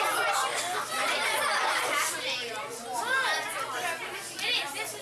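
A roomful of children's voices chattering and exclaiming over one another, several high voices overlapping at once.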